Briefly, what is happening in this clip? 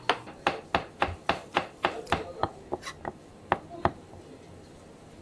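A kitchen knife rapidly slicing button mushrooms on a plastic cutting board.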